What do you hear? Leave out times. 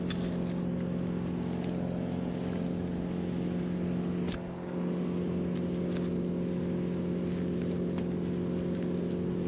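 An engine running steadily at an even speed throughout.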